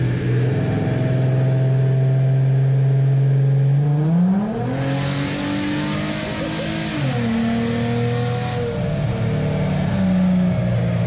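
Infiniti G35 coupe's V6 running on a chassis dyno: it runs steadily, revs up smoothly about three and a half seconds in and holds there with a hiss over the top, then drops back near the middle and runs on at a steady lower speed.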